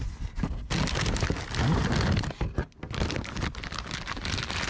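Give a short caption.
Plastic packaging crinkling and parts being handled close to the microphone.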